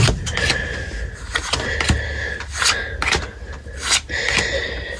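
Pokémon trading cards being flipped and slid one by one through a stack of pack cards: about ten soft, uneven flicks and snaps of card stock.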